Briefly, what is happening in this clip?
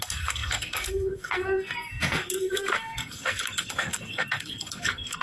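Light, irregular metallic clicks and taps of an open-end wrench working on a car battery's terminal and hold-down nuts as the battery is being removed.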